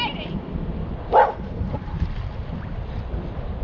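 A dog barks once, about one and a half seconds in, over steady wind noise on the microphone.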